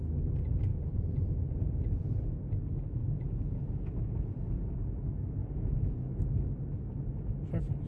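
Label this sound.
car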